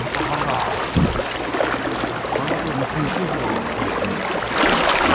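River current rushing and splashing, with choppy, gurgling water that grows louder near the end.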